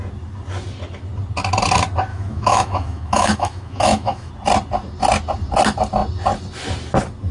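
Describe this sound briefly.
Scissors cutting cotton fabric along a drawn line.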